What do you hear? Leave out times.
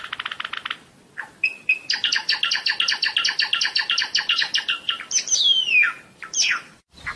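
Java sparrow singing.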